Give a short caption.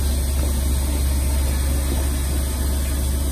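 Steady low hum of a small motor running, with a faint even hiss over it.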